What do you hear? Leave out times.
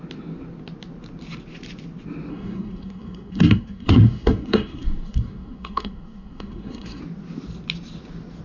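Smartphones being handled and set down on a tabletop.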